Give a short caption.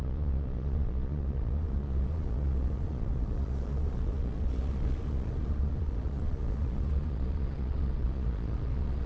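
Steady low rumble with wind buffeting the microphone, heard from a boat moving on the water.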